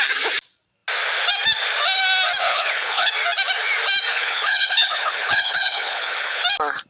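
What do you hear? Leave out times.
Flock of geese honking loudly, many overlapping calls over a constant clamour.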